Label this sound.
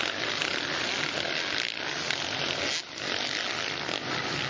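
motorcycle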